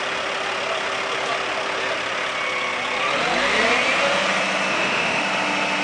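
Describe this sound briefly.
Fire truck's diesel engine idling.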